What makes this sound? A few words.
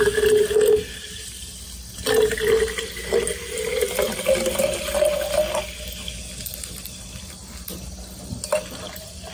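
pouring liquid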